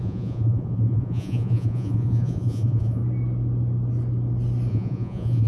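A steady low hum with two short scratchy rubs, about a second in and again about four and a half seconds in, as a cut piece of glued leather is handled.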